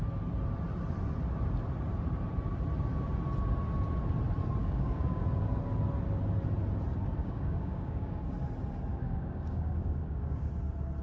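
Ford XLT pickup heard from inside the cab at high speed: a steady low rumble of road and wind noise, with a faint whine that falls slowly in pitch as the truck slows down from about 180 km/h.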